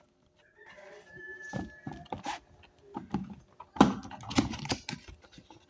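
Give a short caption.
Cardboard product box being handled and its top flaps opened.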